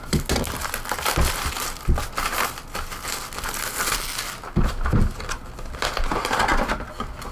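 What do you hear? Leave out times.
Plastic shrink wrap being torn and crinkled off a sealed cardboard trading-card box, with a few sharp knocks as the box is handled.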